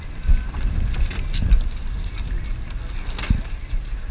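Wind buffeting the microphone and water noise aboard a boat on choppy water, a gusty low rumble with a few sharp knocks about half a second, 1.7 s and 3.3 s in.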